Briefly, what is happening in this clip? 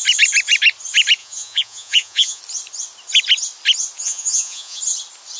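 Many small songbirds chirping and twittering together in a steady high chatter, cut through by frequent sharp, downward-sweeping chirps, with a fast run of them late on.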